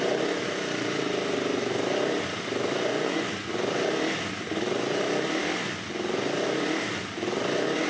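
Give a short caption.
A 2023 GasGas EC350F's freshly rebuilt 350 cc single-cylinder four-stroke engine running on the stand.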